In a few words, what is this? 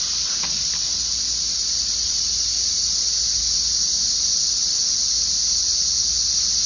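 insects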